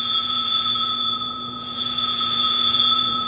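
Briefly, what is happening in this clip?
Altar bell rung at the elevation of the chalice.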